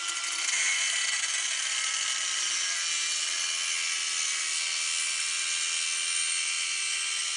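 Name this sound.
angle grinder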